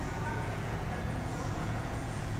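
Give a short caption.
A steady low mechanical hum with faint voices in the background.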